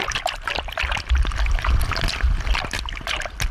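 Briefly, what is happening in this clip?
Water splashing and sloshing around a swimming dog, heard from a camera riding on its back at the waterline, with many irregular sharp splashes as waves wash over the lens.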